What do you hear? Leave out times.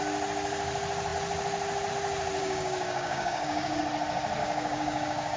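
CNC router spindle running with a steady whine while its cutter mills 4 mm flat fibreglass sheet.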